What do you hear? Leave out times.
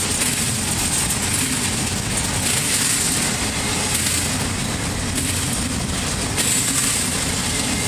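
Empty intermodal well cars of a freight train rolling past at close range: a steady rumble of steel wheels on rail with rhythmic clacking as the wheels run over the track joints and the rail crossing diamond.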